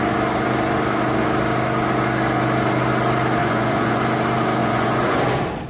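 Engine of a crane carrying a scrap-lifting electromagnet, running steadily with an even low hum. It cuts off about five and a half seconds in.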